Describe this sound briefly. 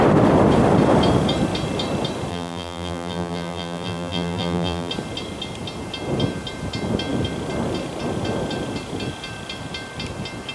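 Long Island Rail Road diesel train running on, its noise fading as it draws away.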